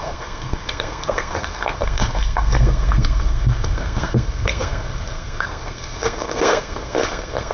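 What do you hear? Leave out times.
Close-miked eating: irregular crisp crunching and chewing of snack cookies and a rolled wafer stick soaked in strawberry milk and shaved ice, with wet mouth sounds between bites.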